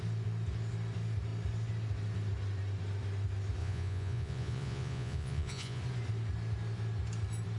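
Glassblower's bench-mounted torch burning steadily with a loud low rumble and hiss as borosilicate glass is heated in its flame, with a brief faint click about five and a half seconds in.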